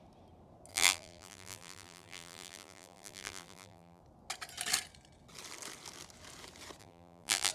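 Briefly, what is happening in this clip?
Plastic bag crinkling as chunks of broken bismuth metal are handled and dropped into a stainless steel mug, with several sharp metallic clinks, each ringing briefly, as pieces land in the mug.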